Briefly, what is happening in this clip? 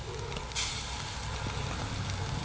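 Sardines sizzling in a wire grill basket over hot charcoal, with scattered small crackles.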